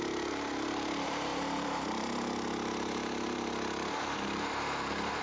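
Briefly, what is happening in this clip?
Small engine of a tracked mini dumper running steadily.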